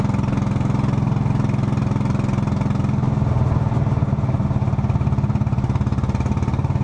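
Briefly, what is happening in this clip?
Quarter midget race car's small single-cylinder engine running steadily at racing speed, heard from inside the cockpit.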